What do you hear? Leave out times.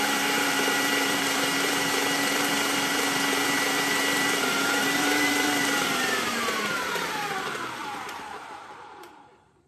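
Electric stand mixer with a wire whisk beating labneh cheese and sugar. A few light clicks come first.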